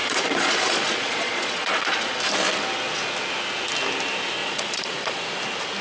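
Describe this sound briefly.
Potting handling sounds: coconut husk chips and a thin plastic orchid pot scraping and clicking as the plant is pressed into the pot. There are a few scattered clicks.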